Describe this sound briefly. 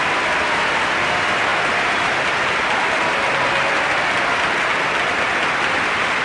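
Large theatre audience applauding steadily and at length, an ovation that never lets up.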